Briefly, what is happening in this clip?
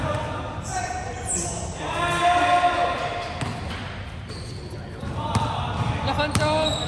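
Basketball dribbled and bouncing on a wooden gym floor in a game, with players' voices calling out, echoing in a large hall.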